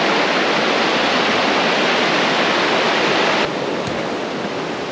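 Steady rushing of a stream or river, a loud, even hiss of moving water that drops abruptly quieter about three and a half seconds in.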